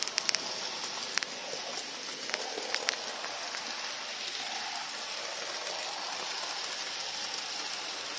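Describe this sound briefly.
TT 120 model Peak class diesel locomotive hauling coaches: a steady whir and rattle of the model's motor and wheels on the track.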